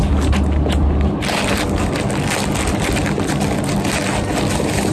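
Thin plastic courier mailer bag crinkling and crackling as it is handled and torn open by hand, in many irregular small crackles.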